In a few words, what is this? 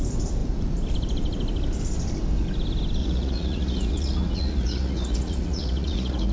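fishing reel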